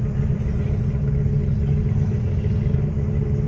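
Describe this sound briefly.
Steady low engine rumble with a constant hum, from a moored ferry's engine running at the pier.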